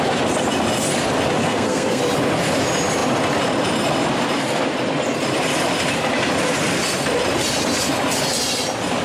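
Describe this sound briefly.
Freight cars of a mixed freight train rolling past at close range, the wheels clacking steadily over the rail joints.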